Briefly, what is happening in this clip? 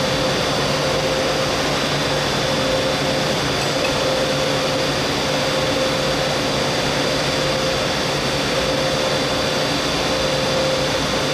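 Train noise running steadily.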